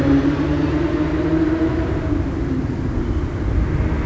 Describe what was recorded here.
british superbikes 2002 ... superstock second qualifying ... one point stereo mic to minidisk ...